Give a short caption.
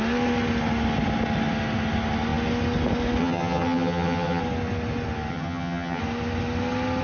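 Snowmobile engine running at a steady cruising speed, heard from aboard the sled, its pitch wavering slightly with the throttle.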